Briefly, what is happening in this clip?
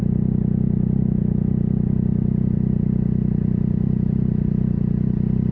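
Motorcycle engine idling steadily, heard up close from a camera mounted on the bike itself, with no revving.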